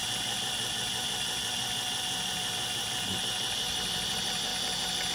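Electric drill running slowly and steadily, turning a small wind generator's shaft: an even motor hum with a steady high whine.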